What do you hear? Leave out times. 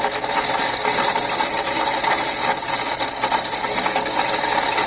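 A small machine running with a fast, continuous mechanical clatter that stays even throughout.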